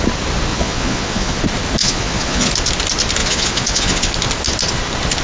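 Typing on a computer keyboard: a single click about one and a half seconds in, then a quick, uneven run of key clicks.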